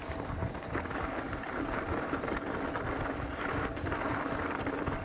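Mountain bike riding over a loose, rocky trail: knobby tyres crunching on gravel and stones, with the bike rattling over many small bumps and wind buffeting the microphone.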